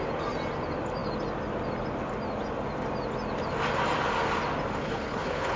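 Water running steadily from an outdoor hose faucet and splashing below, left running so hot water from the solar tank comes through; it gets briefly louder about four seconds in.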